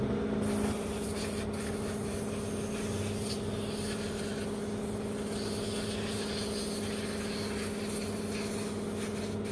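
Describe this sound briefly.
Compressed-air blow gun hissing in short, uneven blasts as it blows dust out of the slots and windings of a 15 kW DC generator armature.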